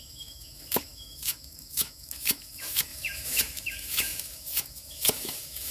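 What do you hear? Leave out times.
Cleaver chopping green onions on a thick wooden chopping board.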